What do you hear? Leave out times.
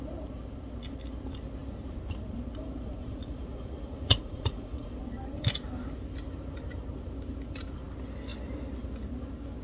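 Sparse, faint clicks of small plastic parts of a Transformers Core Class Bumblebee figure being handled and pegged together.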